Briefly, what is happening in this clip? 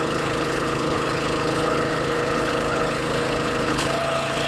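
Small gas engine of a Mighty Mac hydraulic log splitter running steadily.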